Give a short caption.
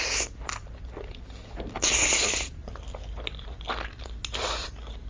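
Close-miked mukbang eating sounds: wet chewing of spaghetti in rose cream sauce and beef steak, with a handful of loud noodle slurps.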